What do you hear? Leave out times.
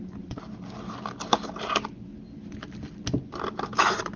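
A small cardboard toy box being opened by hand: the flaps are pulled apart and the card rubs and scrapes in several short bursts.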